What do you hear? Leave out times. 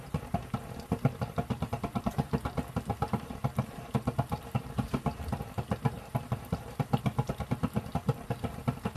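Thick sweet-and-sour sauce with pork and pineapple bubbling at a simmer in a frying pan, a rapid, irregular run of low pops and plops with a steady hum beneath.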